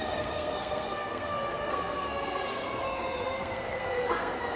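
JR East E233-1000 series electric train slowing into a station: steady rail running noise with a motor whine that falls slowly in pitch as the train brakes.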